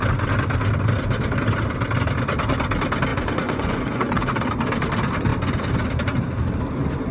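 Wooden roller coaster train climbing its chain lift hill: a loud, steady, rapid clatter of the lift chain and track clicks.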